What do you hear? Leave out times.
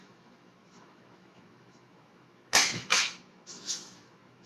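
A small matchbox flipped into the air and clattering down onto the tabletop, a quick cluster of sharp clacks as it lands and tumbles.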